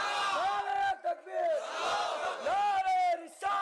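A crowd of men chanting religious slogans in unison, in several loud phrases, some ending in a long held note.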